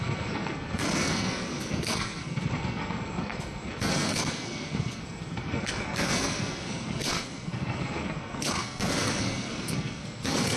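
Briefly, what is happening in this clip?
Fireworks cake firing a long string of aerial shots.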